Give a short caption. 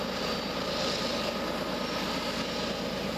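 Canadian Pacific diesel-electric locomotives hauling a loaded grain train up a mountain grade, their engines thrumming steadily under load.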